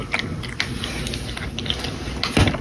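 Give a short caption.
A cat chewing and crunching crunchy dried fish pieces from a bowl: faint, irregular crunches and clicks.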